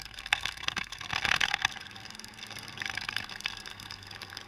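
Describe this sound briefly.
Motor scooter engine running steadily under way, heard from a camera mounted on the scooter.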